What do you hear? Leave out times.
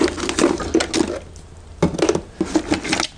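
Hands rummaging through a bin of found metal and plastic parts: objects clinking and clattering against each other in irregular handfuls.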